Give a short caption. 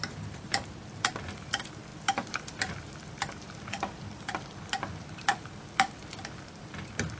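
A metal spoon stirring hot chocolate in a glass mug, clinking lightly and irregularly against the glass.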